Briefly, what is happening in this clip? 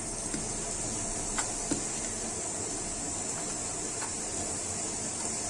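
Steel spoon stirring dry wheat flour and oil in a glass bowl: faint, scattered soft clicks and scrapes over a steady background hiss.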